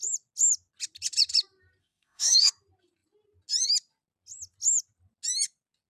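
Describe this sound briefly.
Male olive-backed sunbird calling.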